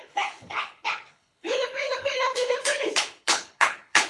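A run of sharp hand claps at an uneven pace, cheering on a drinking race, with one drawn-out voice held for over a second in the middle.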